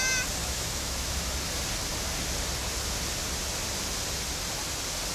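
Loud, steady rush of river whitewater pouring over the Eisbach standing wave. In the first half-second a brief high-pitched call rises and then holds.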